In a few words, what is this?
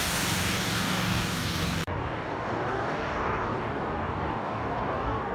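traffic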